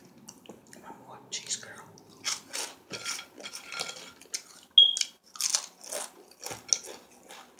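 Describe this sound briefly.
Close-miked ASMR mouth and eating sounds.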